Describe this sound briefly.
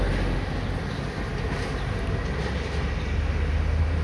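Road traffic.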